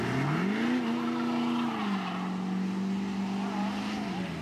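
A Ford Super Duty pickup's engine revs up and holds high revs while its rear tyres spin on a dirt road, throwing up dirt. The revs step down about two seconds in, then dip and climb again near the end.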